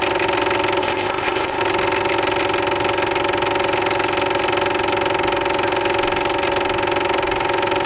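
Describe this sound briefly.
A cine film projector running with a steady mechanical whirr, several fixed tones held without change.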